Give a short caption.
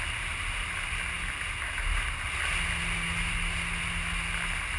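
Steady wind rush over the onboard camera's microphone of a Dynam Hawk Sky RC plane gliding without motor power, with a faint low hum coming and going.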